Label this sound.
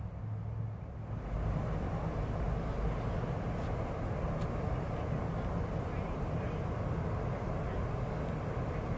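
ambient noise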